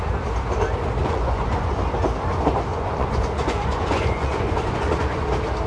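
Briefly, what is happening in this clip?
ICF passenger coaches running at speed, heard from inside the train: a steady wheel-and-rail rumble with clicks of the wheels over rail joints.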